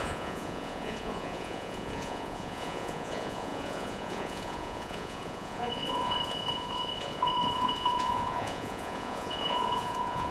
Hoog-Catharijne CS en Leidseveer, Utrecht, Niederlande - rfid ticket beep 2
some steps further same passage as rfid ticket beep...